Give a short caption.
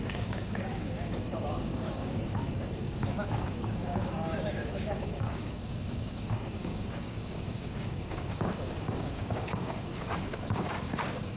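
A loud, steady, high-pitched chorus of cicadas. Underneath it, a basketball bounces on asphalt now and then, with the players' faint voices.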